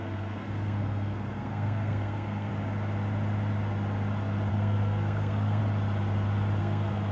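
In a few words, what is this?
truck engine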